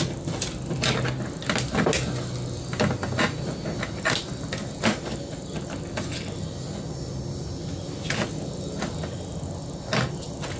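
Scattered light clicks and knocks of a replacement power supply circuit board being handled and set into an LED TV's metal back chassis, with its cable connectors being pushed in; the knocks come more often in the first half, with two sharper clicks near the end.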